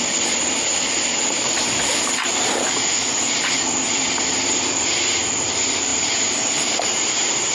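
Crickets trilling in one steady high note, with a few faint clicks.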